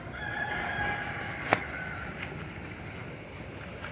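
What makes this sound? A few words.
rooster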